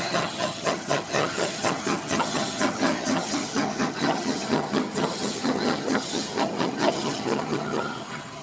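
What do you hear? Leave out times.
NSW C32 class steam locomotive 3237 working under steam, its exhaust chuffing in a fast, even beat.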